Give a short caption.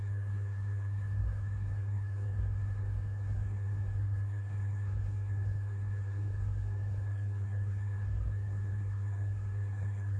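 Hot-air rework station blowing steadily onto a phone logic board: a steady hum with a thin high whine.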